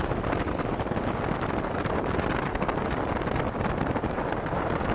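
Motorcycle riding along at steady speed: a loud, constant rush of wind buffeting the microphone, mixed with the bike's running engine and road noise.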